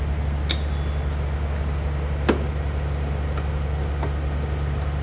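A machine running steadily with a low, even hum, and a few sharp clicks over it, the loudest about two seconds in.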